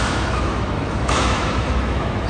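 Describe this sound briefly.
Room tone of a large indoor sports hall between badminton rallies.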